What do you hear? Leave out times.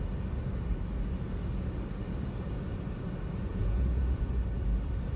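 Car cabin noise on a slow drive through snow.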